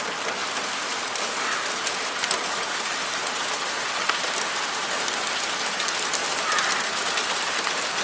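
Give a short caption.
Steady rain falling on a pine forest: a dense, even hiss with a few louder individual drops ticking now and then.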